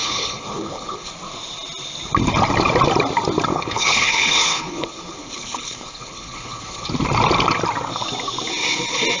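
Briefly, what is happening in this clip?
Scuba diver breathing through a regulator, heard underwater.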